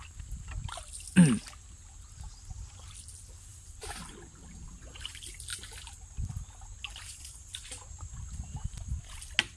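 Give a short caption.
Hand paddle dipping and pulling through still canal water as a small wooden boat is paddled along, with irregular splashes, sloshing and trickling drips from the blade.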